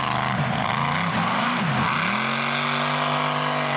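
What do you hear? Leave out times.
Mega truck's big engine revving hard and letting off again and again, its pitch swinging up and down many times as it drives the dirt obstacle course.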